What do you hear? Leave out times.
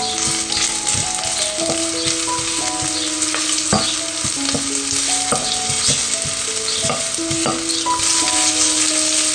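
Sliced onions sizzling in hot oil in a stainless steel pot, stirred with a wooden spoon that clicks and scrapes against the pot.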